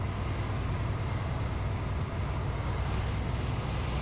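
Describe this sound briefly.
Lorry's diesel engine running under way, heard inside the cab as a steady low drone with faint road noise.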